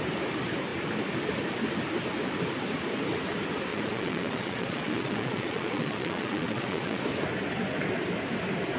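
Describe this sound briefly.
Steady rush of flowing river water, an even wash of noise.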